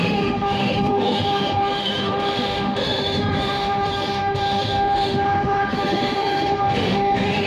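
Wood lathe running with a steady motor hum while a hand-held tool cuts the spinning wooden blank, a rasping hiss of shavings that comes and goes about twice a second.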